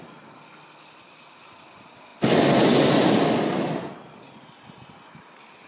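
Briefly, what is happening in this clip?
Hot air balloon's propane burner firing in blasts.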